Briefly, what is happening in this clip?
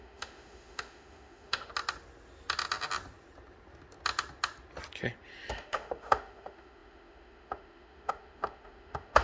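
Small screwdriver tightening screws into the plastic back of a Tesla Wall Connector faceplate.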